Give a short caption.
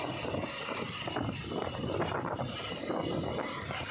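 Motorcycle running along a rough dirt track. Its engine noise is mixed with irregular rattles and knocks as it rides over the bumpy ground.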